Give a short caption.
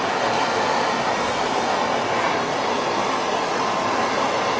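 Handheld gas torch burning with a steady hiss, its flame heating a soldered brass lamp part to reflow and wipe off excess solder.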